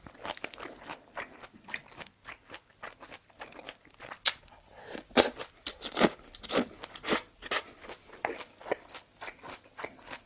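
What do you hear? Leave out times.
Close-miked eating: wet chewing of jjajang noodles, with rapid mouth clicks and crackles and a few louder, longer bursts as mouthfuls are taken in.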